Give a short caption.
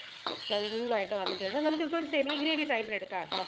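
Steel spatula stirring and tossing sauce-coated fried cauliflower in an iron wok, scraping the pan with repeated squeaky metal scrapes and occasional knocks while the food sizzles over a high flame.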